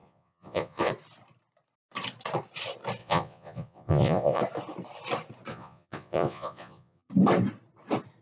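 Irregular rustling and crinkling with light knocks: foil trading card packs and cardboard card boxes being handled.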